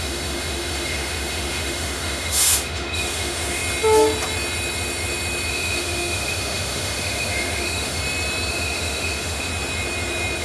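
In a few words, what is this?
diesel locomotive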